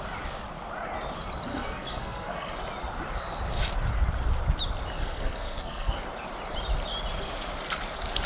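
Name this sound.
water splashing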